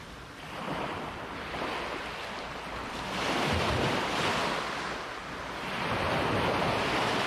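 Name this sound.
ocean waves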